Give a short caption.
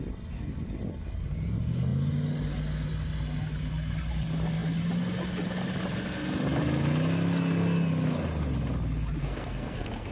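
Off-road 4x4 buggy's engine working hard under load as it crawls through a dirt hole.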